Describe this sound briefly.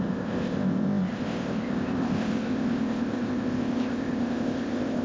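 Motorboat engine under way.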